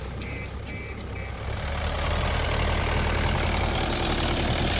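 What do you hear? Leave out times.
Tractor diesel engine running steadily.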